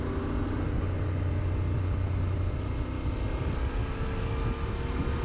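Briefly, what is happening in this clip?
Yamaha Ténéré 700's parallel-twin engine running steadily under way, with a steady rush of wind.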